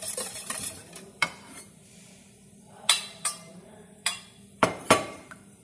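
Kitchen utensils and dishes clinking and knocking against a mixing bowl as dry ingredients are added to flour. A light rustle of handling comes in the first second, then about six sharp, irregular clinks, two of them close together near the end.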